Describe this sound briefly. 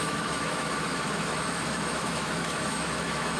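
Hydraulic earth-auger rig running steadily, engine hum with a steady high whine from the hydraulics, its level unchanging.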